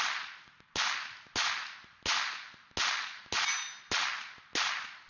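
Hi-Point C9 9mm pistol firing ten shots at a steady pace, about one every two-thirds of a second, each report fading quickly.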